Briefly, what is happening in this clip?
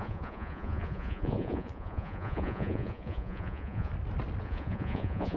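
Mountain bike descending a dirt forest trail at speed: a loud, continuous rumble of wind on the microphone and tyres on dirt, broken by frequent knocks and rattles as the bike hits bumps.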